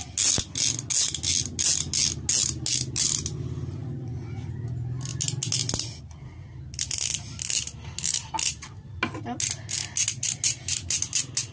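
Knife blade scraping and shaving a plastic ballpen barrel in short, quick strokes, about three a second, with a pause of about two seconds near the middle.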